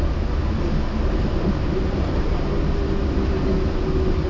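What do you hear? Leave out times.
Yurikamome rubber-tyred automated train running on its concrete guideway.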